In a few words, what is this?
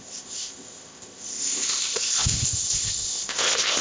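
plastic bag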